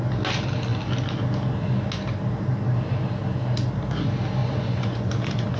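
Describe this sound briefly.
Light clicks and ticks of a screwdriver bit and small screws fastening the plastic pull-starter housing onto a small nitro model engine, over a steady low hum.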